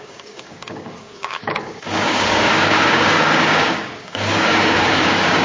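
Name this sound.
blender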